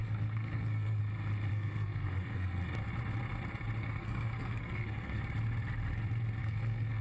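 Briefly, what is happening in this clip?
ATV engine running under throttle, heard loud and close from a camera on the machine.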